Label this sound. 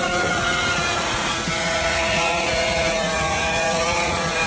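motorcycle engine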